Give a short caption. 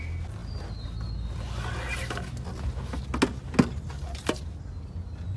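Gear bags being handled and unpacked.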